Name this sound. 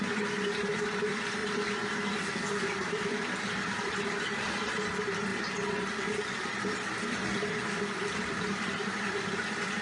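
water tap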